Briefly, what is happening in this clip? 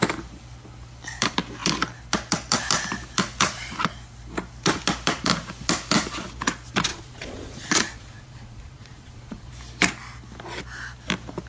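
Hard plastic toy workbench parts clacking and knocking as a baby slaps and handles them: irregular sharp taps that come in quick clusters, with pauses between.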